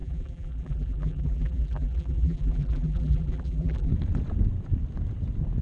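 Mountain bike descending a rough dirt trail: the bike rattling and knocking irregularly as the tyres run over dirt and stones, under a constant rumble of wind on the microphone.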